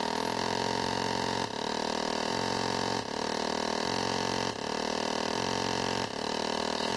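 Olegtron 4060 CMOS oscillator-divider noise box giving a buzzy square-wave drone of several stacked tones. The drone sweeps in a slow repeating cycle, shifting about every one and a half seconds, as the capacitor patched between two divider outputs charges and discharges. The STARVATION pot sets how fast it sweeps.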